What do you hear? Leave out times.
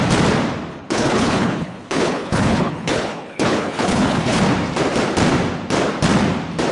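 Mascletà.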